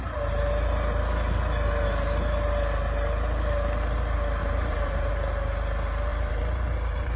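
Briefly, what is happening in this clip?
New Holland 3230 tractor's diesel engine running steadily under load while pulling a two-bottom plough through dry soil.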